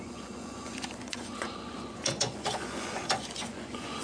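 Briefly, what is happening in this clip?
Ratchet and socket loosening a 10 mm cooling-fan mounting bolt: a handful of scattered metallic clicks and clinks.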